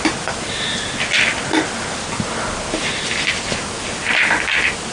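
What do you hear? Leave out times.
A handful of light, scattered clicks and taps from a cocker spaniel puppy moving about among its toys on a rug and wooden floor.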